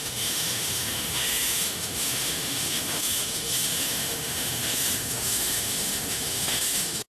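Laser cutter cutting aluminum sheet: a steady hiss from the cutting head, swelling in brief brighter surges about once a second as it cuts. It cuts off suddenly near the end.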